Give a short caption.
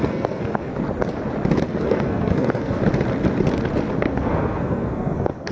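Fireworks going off in a dense, continuous barrage of bangs and crackling bursts.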